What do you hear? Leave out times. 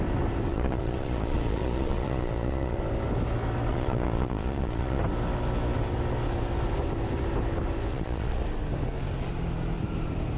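Yamaha NMAX scooter's single-cylinder four-stroke engine running while riding, its pitch rising and falling with the throttle, under steady wind noise on the microphone.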